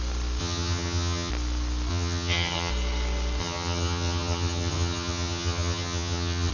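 Steady electrical mains hum with a low buzz and hiss, raised because the recording's volume was turned up; a brighter hiss comes in about two and a half seconds in.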